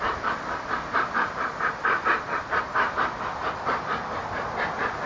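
NSW 32 class 4-6-0 steam locomotive 3265 approaching, its exhaust chuffing in an even rhythm of about four beats a second, loudest about one and a half seconds in.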